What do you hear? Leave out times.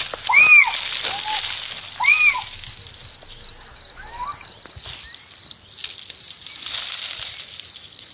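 Night forest soundscape.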